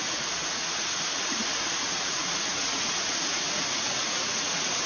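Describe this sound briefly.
Small waterfall pouring over a stepped rock ledge into a pool, a steady rush of falling water.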